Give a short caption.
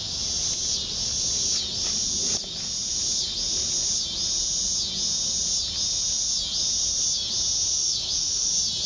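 Chorus of night insects.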